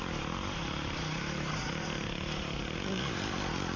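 Steady rush of wind and trail noise from an electric Surron dirt bike ridden at speed over dry dirt and grass, with a low motor drone underneath.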